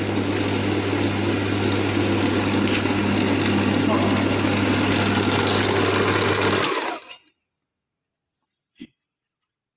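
The drive motor of a battery-charging training kit runs steadily with a low hum, turning a dynamo through a V-belt that is charging a lead-acid battery. About six and a half seconds in it is switched off, and the sound dies away within half a second.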